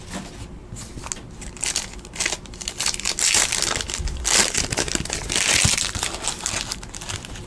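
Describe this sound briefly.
Foil-and-plastic wrapper of a Panini NBA Hoops basketball card pack crinkling in irregular bursts with short pauses as fingers work it and tear it open.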